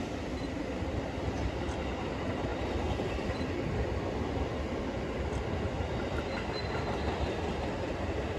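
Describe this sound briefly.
EF65 electric locomotive passing close by.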